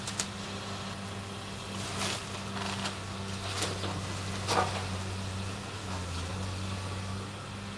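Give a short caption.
Caterpillar excavator running steadily while its grapple tears apart a wooden roof structure, with scattered cracks and crashes of splintering timber and falling debris.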